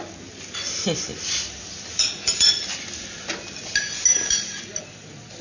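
Teaspoons stirring coffee and clinking against the cups: a handful of sharp, ringing metallic clinks in the middle and second half.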